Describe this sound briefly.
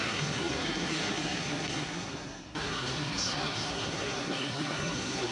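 Outdoor background sound.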